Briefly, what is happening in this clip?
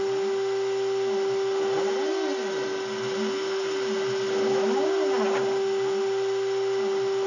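Hobby CNC machine (OpenBuilds C-Beam) engraving cardboard: the rotary-tool spindle runs with a steady whine.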